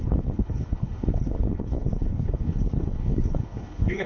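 Steady low rumbling noise of air blowing across the microphone, with faint high ticks recurring at a regular pace, under no speech.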